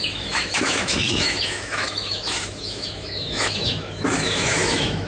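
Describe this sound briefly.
Hands digging and scooping through dry sawdust in a cardboard box: an uneven rustling and scraping.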